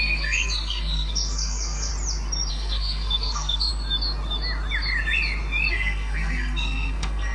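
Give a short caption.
Dawn chorus of British garden birds: several birds singing at once, with rapid trills and repeated high notes, over a steady low hum.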